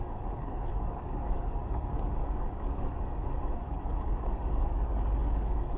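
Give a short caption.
Steady road and engine noise of a car driving, heard from inside the cabin: a continuous low rumble.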